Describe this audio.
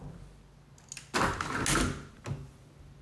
Sound effects > Objects / House appliances
A brief, mechanical sound of a window being closed. First, you hear the metal handle moving, followed by a distinct click when the window locks into place. The sound has a dry, sharp tone that is typical of a window lock. I used my IPhone as a recording device and captured the sound in my own room.